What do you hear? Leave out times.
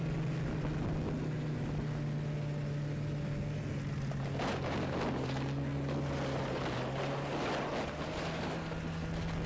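Snowmobile engine running steadily at speed, heard from a sled towed close behind, with wind buffeting the microphone.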